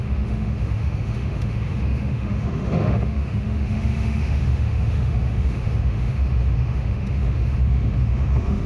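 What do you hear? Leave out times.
Inside a car driving through floodwater in heavy rain: a steady low rumble of the car and its tyres pushing through water on the road.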